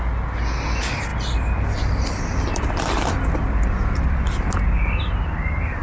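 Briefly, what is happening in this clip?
Handling noises from gloved hands working a removed front shock absorber and its rubber bump stop.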